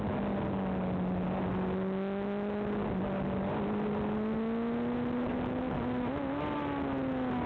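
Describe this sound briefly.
Motorcycle engine heard onboard at speed, its pitch climbing and falling again and again as the rider accelerates out of bends and eases off into them, with a few sharp drops. A steady rush of wind runs under it.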